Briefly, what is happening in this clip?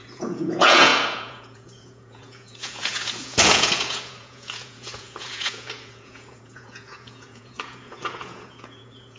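Young Jack Russell terrier puppies moving about on towels in their bed, with faint rustling and a few sudden loud noises from the litter.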